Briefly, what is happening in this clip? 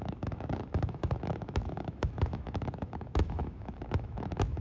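Aerial fireworks display: a rapid, continuous barrage of shell bursts and crackle.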